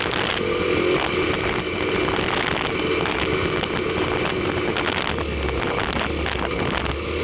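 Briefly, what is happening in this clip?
Motorcycle engine running under way.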